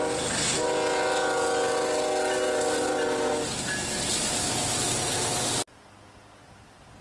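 Diesel locomotive air horn sounding a short blast and then a long one, several notes at once, over the rumble of the passing train. The train sound cuts off suddenly, leaving much quieter outdoor background noise.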